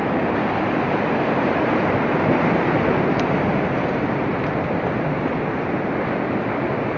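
Sea surf washing and breaking against the shore rocks, a steady rushing, with a few faint clicks about three to four seconds in.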